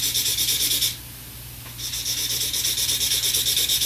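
Pink felt-tip marker shading on a paper chart: fast back-and-forth scratching strokes. They stop about a second in, then start again and run on.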